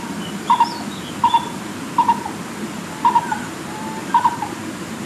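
A bird calling over and over: a short, low double note repeated about every second, with faint higher chirps from other birds.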